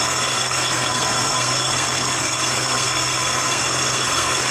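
Supercharged Nissan 350Z 3.5-litre V6 idling steadily, with a steady high whine over the engine note.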